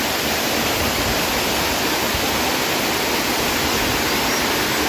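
Steady rushing noise of wind outdoors, with low, uneven rumbling where gusts hit the microphone.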